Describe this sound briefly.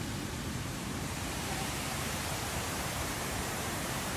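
Rushing white water of a stream cascading over rocks, a steady loud rush.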